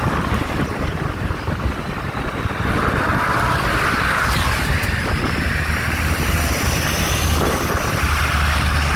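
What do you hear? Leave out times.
Wind buffeting the microphone in a moving car, in gusts, over steady road and tyre noise at highway speed.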